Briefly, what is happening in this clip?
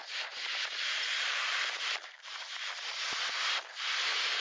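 Jet engine noise of a Boeing 787 landing and taxiing, sped up fourfold so it comes out as a high, even hiss.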